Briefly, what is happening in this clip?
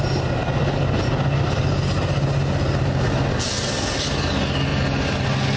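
Metra diesel commuter train running past on the station tracks.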